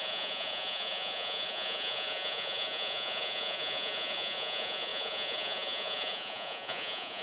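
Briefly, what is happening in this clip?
Small Ninja blender's motor running at full speed with a steady, high-pitched whine, held down by hand while it purées onions, zucchini, tomatoes and tahini into a sauce.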